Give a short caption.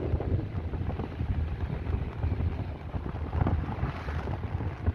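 Wind buffeting the phone's microphone while riding a motorbike, with engine and road noise underneath.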